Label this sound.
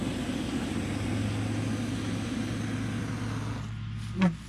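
propane torch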